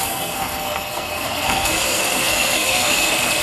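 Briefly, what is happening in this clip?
Large vertical band saw ripping lengthwise through a thick squared timber block, running steadily under load. The tone of the cut shifts a few times as the block is fed through.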